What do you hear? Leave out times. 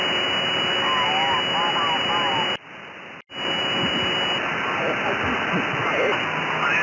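Receiver audio from an Anan 8000DLE software-defined radio in upper sideband on the 20-metre band, retuned a little as it plays: a steady hiss of band noise with a thin high whistle and faint, garbled voices of distant stations.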